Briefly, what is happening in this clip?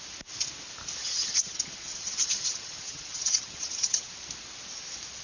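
A small knife cutting and scraping an onion held in the hand, in short irregular strokes, over a steady faint hiss.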